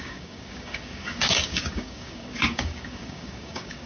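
Two Sphynx cats scuffling on a tile floor: a few sharp taps and clicks of paws and claws, the loudest cluster about one and a half seconds in, another near three seconds.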